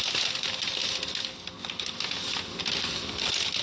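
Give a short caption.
Cloth brush strips of an automatic car wash slapping and scrubbing against the car's body and glass, heard from inside the car, in rapid clattering bursts over a steady low hum.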